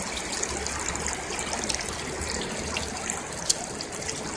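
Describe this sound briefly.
Small stone fountain running: a single jet of water splashing steadily back into its scalloped stone basin.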